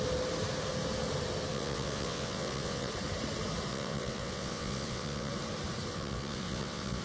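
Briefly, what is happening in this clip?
Diesel engine of a Kubota compact track loader running as the machine moves across gravel.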